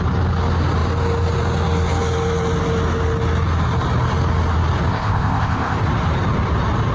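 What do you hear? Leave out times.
Boeing 767-300F freighter's twin turbofan engines at takeoff power, running loud and steady as the jet rolls down the runway, lifts off and climbs away.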